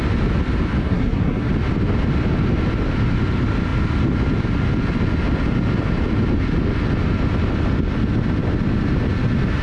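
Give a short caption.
Yamaha Ténéré 700's parallel-twin engine running at a steady cruise, mixed with wind rushing over the microphone.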